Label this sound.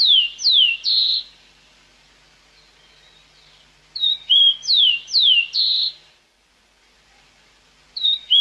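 bird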